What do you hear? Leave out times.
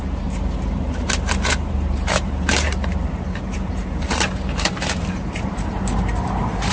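Prairie dogs gnawing on puffed-rice crackers (ppeongtwigi): faint, crisp crunches and snaps that come in irregular little clusters, with short pauses between bites. A low steady hum sits underneath.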